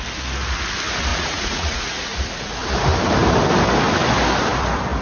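Small sea waves washing up over a pebble beach and drawing back: a steady hiss of surf that swells twice, once about half a second in and again just past the middle.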